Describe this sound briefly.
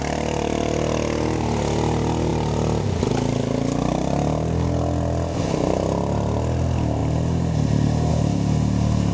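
ATV engine running hard and revving, its pitch rising and falling as the throttle is worked, while the quad churns through river water with its tyres throwing up splashing spray.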